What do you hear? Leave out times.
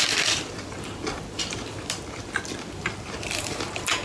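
A person biting and chewing a crispy pizza slice close to the microphone: faint, irregular crunching crackles.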